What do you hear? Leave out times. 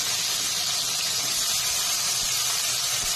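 Prawns frying in hot mustard oil in a metal kadai: a steady high sizzle, with scattered sharp clicks and scrapes of a metal spatula stirring them.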